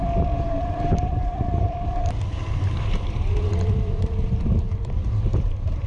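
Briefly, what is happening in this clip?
Electric mountain bike's motor whining under pedal assist.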